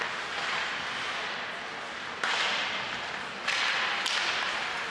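Ice hockey play in an echoing rink: a steady scrape and hiss of skates on the ice, with three sharp cracks of sticks and puck, about two and a half seconds in, near four seconds, and again half a second later, each ringing on briefly.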